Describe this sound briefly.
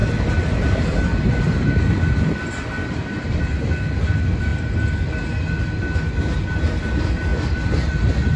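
Freight train of tank cars and boxcars rolling past, its wheels on the rails making a loud, steady low rumble.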